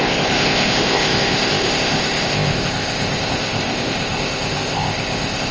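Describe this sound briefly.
Steady rush of air over the canopy inside an ASH 25 sailplane's cockpit in flight at about 130 km/h, with no engine running.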